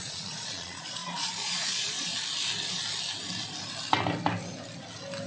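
Chicken satay skewers sizzling lightly in a nonstick grill pan on a gas burner, then the pan knocks twice against the stove grate as it is shaken and set back down about two thirds of the way through.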